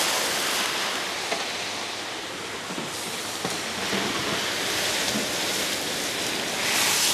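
Hot water poured from a jug into a large pan of spice paste frying in hot oil, hissing and sizzling steadily as it boils off in steam.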